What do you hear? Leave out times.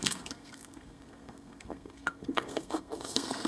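Close-miked chewing and crunching of soy-marinated stone crab and rice, many small wet clicks.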